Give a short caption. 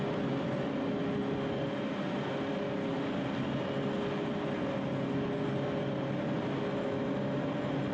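Dv12 diesel-hydraulic locomotive's engine running steadily with a constant low hum as it hauls a passenger train slowly toward the platform.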